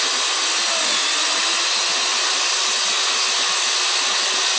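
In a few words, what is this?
circular saw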